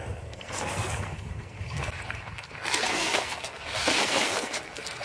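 Small lake waves lapping and splashing against the rocks at the shoreline, rising in uneven swells about three and four seconds in, over a low rumble of wind on the microphone.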